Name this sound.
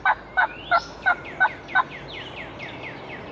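turkey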